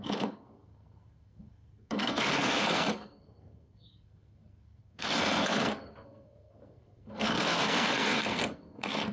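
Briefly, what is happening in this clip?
Brother KH-831 punch-card knitting machine carriage pushed back and forth across the needle bed, knitting rows of a two-colour punch-card pattern.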